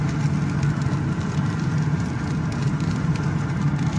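Wood pellet grill's fan running with a steady low hum.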